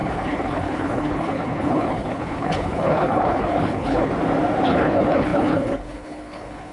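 Tram running along the rails, heard from the front of the car: a steady rolling rumble and motor hum with a few clicks and rattles, growing louder towards the middle. About five and a half seconds in it cuts off suddenly to a quieter steady hum.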